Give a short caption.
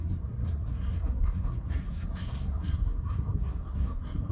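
Pen writing on a paper notepad.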